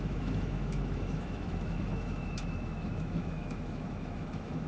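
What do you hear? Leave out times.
Steady engine drone and road noise inside a truck cab while the truck drives along a gravel road.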